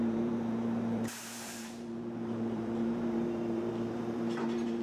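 A stationary Meitetsu μSKY electric train hums steadily on two held tones. About a second in, a short burst of compressed air hisses for about half a second and drowns out the hum.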